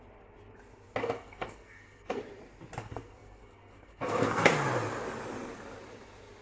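Plastic blender jar knocked and clicked onto its motor base a few times. Then, about four seconds in, the blender motor runs briefly and winds down with a falling hum.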